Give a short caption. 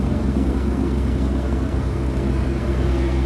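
Steady road noise and engine hum heard from inside a car's cabin while it drives along an expressway, with a low rumble throughout and a faint high steady whine at times.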